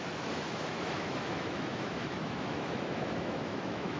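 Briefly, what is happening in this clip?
Ocean surf breaking and washing ashore as a steady, unbroken rush of water.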